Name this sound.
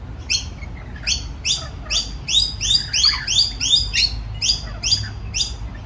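lorikeet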